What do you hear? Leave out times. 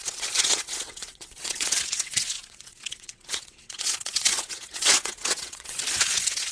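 Foil wrappers of Panini Chronicles baseball card packs crinkling and tearing as they are ripped open by hand, in repeated irregular bursts.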